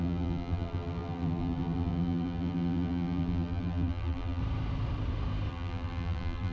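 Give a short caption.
BSA A65 650 cc parallel-twin motorcycle engine running under way, heard from the rider's seat with wind rush.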